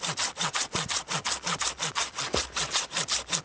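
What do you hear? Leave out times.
Curved-blade garden pruning saw cutting through dead conifer wood in fast back-and-forth strokes. The sawing comes in three runs with short pauses between. A single sharp click sounds before it starts.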